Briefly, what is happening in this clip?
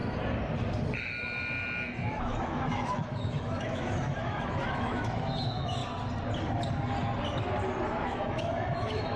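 Basketball game in a large gym: a ball bouncing on the hardwood court amid voices of players and spectators, all echoing in the hall.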